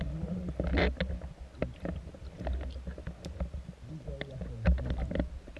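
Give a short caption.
Water sloshing and bubbling, heard muffled through a waterproof camera housing: a low rumble with scattered sharp clicks and splashes, and faint muffled voices.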